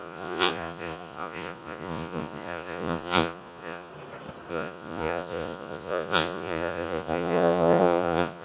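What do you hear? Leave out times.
A dog eating from a plate.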